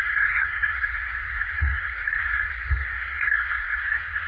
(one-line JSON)
{"title": "Vilnius, Lithuania, listening to underwaters", "date": "2019-10-18 18:50:00", "description": "hydrophones in the river Vilnia", "latitude": "54.68", "longitude": "25.30", "altitude": "100", "timezone": "Europe/Vilnius"}